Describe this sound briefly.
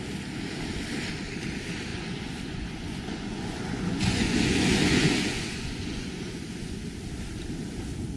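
Small ocean waves lapping and washing up the beach, with wind rumbling on the microphone.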